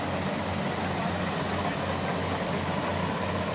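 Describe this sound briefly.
Rice combine harvester's engine running steadily while the machine cuts through standing paddy: a continuous low drone with a regular throb, over the noise of the working machinery.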